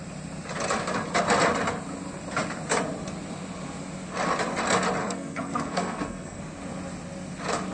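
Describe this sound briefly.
SANY crawler excavator's diesel engine running steadily under load, with repeated irregular scraping and clattering as the bucket digs into dry earth and stones.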